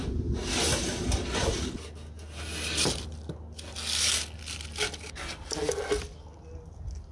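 Plastic scoop of a long-handled gutter cleaner scraping along a metal rain gutter and rustling up wet leaves, in a series of uneven strokes, with a sharp knock about two and a half seconds in.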